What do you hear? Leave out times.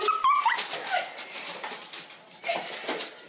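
Small dog making short, high whines and yips as it plays excitedly with a toy, amid scuffling and sharp clicks.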